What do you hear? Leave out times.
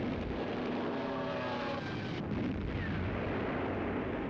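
Wartime aerial bombing: warplane engines drone while falling bombs whistle down.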